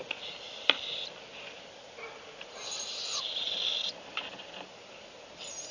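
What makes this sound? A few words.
owlet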